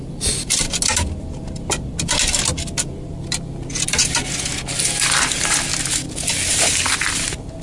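Light irregular tapping and clicking on a slatted wooden cage, then a few seconds of rustling and scraping.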